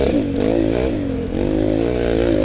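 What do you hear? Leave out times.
Engine of a small off-road vehicle riding a dirt trail, its pitch rising and falling again and again as the throttle is opened and eased off.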